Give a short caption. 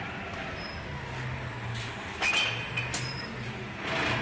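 Refuse collection truck running with a steady low engine hum.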